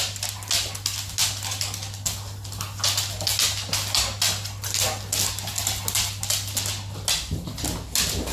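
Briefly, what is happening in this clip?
An adult dog and her puppies playing on a wooden floor.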